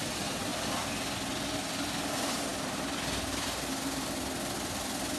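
Touch-free car wash equipment running: a steady, loud rush of high-pressure water spray over a low pump hum.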